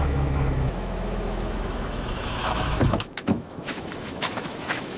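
A Subaru car running with a steady low hum, then two sharp thumps about two and a half seconds in, half a second apart, after which the background is quieter and airy with scattered small clicks.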